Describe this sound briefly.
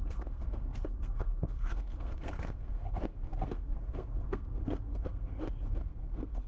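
Close-miked biting and chewing of freezer frost.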